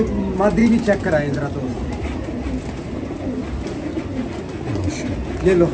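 Domestic pigeons cooing.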